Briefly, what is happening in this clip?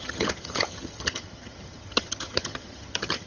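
A potato chip bag being handled close to the microphone, its crinkly packaging crackling in irregular bursts.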